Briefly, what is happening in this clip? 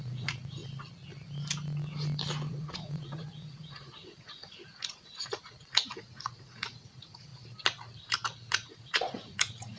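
Close-up mouth sounds of a man chewing soft braised pork and rice: frequent sharp, wet clicks and smacks at an uneven pace.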